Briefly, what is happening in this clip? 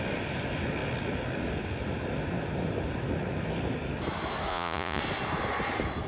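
Jet engine noise from an Air Canada Airbus A330-300 at takeoff power on its roll, heard from afar.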